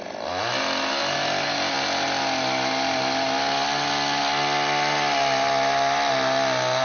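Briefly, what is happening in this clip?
Ogawa two-stroke petrol chainsaw revved to full throttle and cutting through a fallen tree trunk, its pitch wavering and dipping as the chain loads up in the wood.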